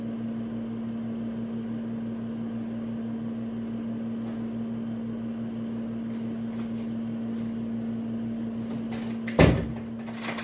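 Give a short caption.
Steady electrical hum from an appliance running in the room.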